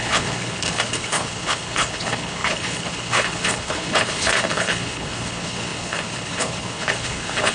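Small metal screws clicking against one another as fingers sift and push them around in a pile on paper. The clicks are light and irregular, a few of them sharper than the rest.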